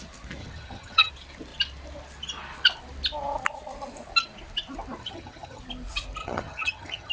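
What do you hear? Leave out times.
Flock of chickens clucking, with many short, scattered calls.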